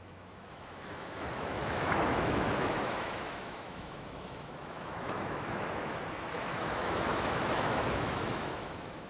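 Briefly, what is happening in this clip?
Sea waves breaking on a sandy beach.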